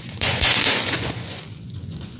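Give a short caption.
Plastic bubble wrap squeezed and crumpled by hand: crinkling plastic with sharp pops as bubbles burst, irregular and sometimes several in quick succession.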